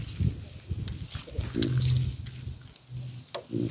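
Baboons giving low grunts, a few times, with a short click about three and a half seconds in.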